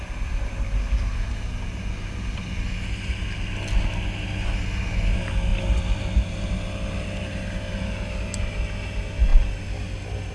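Wind rumbling on the microphone and water moving around a small aluminium boat drifting on choppy water, with a faint steady hum through the middle. There is one sharp thump near the end.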